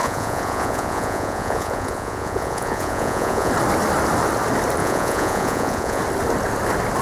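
Black Sea water washing against the rocks of the shoreline, a steady wash that swells a little midway.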